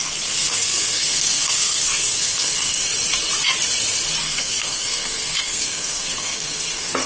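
Spinach purée poured into hot oil and spices in a kadhai, sizzling steadily from the moment it goes in, with scattered crackles and pops.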